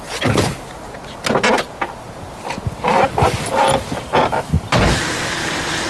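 Knocks and rustles as a car seat is put into a convertible and the driver climbs in. About five seconds in, a car door slams shut, the loudest sound. A steady car noise follows.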